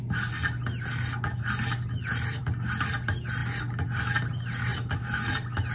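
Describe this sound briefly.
Abrasive stones of a Wicked Edge guided knife sharpener stroked along both sides of a clamped knife blade while sharpening the edge.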